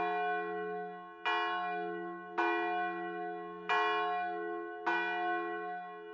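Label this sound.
church bell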